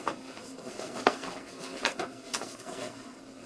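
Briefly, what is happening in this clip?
Ragdoll kittens' paws and claws tapping and scrabbling on a bathtub and its shower curtain.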